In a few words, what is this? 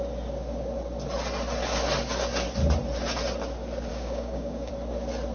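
food handling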